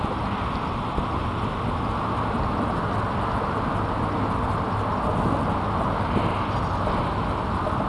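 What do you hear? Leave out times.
Steady outdoor noise of wind buffeting the microphone over choppy water washing against concrete seawall blocks.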